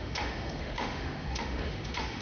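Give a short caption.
A knife chopping on a wooden stump block.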